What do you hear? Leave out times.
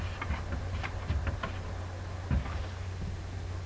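Scattered light knocks and clicks of hand painting work: a paint roller being loaded at a tray and rolled onto a stucco wall on an extension pole.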